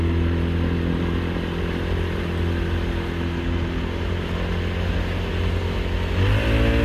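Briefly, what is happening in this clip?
2000 Johnson 50 hp outboard motor running.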